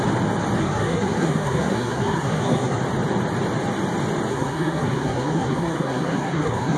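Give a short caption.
Steady road noise inside a moving car's cabin: tyres on the road and the engine running at cruising speed.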